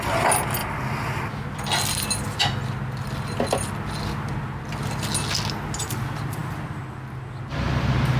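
Metal fittings clinking and a steel braided fuel hose scraping and rattling as it is unclipped and dragged out from under a truck, in scattered clicks and scrapes with a sharper click near the end, over a low steady hum.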